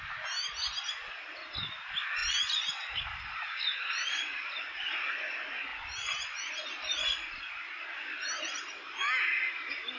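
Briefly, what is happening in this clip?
A flock of European goldfinches twittering: short, high chirps in quick runs, scattered throughout over a steady background hiss.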